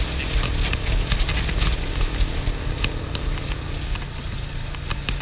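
Motorcycle engine running steadily at cruising speed, heard from the rider's seat with a constant rush of wind noise over it.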